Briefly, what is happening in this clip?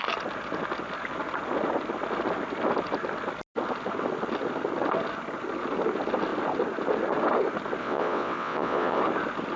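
Bicycle rattling and knocking as it rolls over a bumpy dirt track.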